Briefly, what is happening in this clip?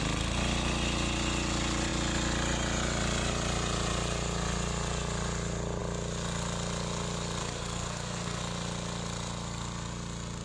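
A 7 hp mini power tiller's small engine running steadily under load as its tines churn the soil, with a rattling edge.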